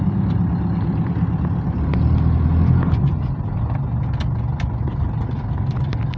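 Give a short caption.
Car engine running as the car moves slowly, heard from inside the cabin.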